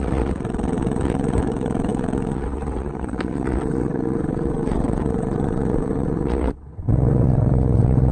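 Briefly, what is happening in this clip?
Motorcycle engine running steadily on the move, in several clips spliced together with abrupt cuts.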